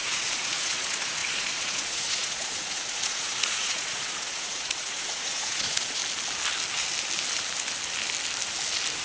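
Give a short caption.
Beef fillet sizzling in hot fat in a cast-iron skillet over an open fire.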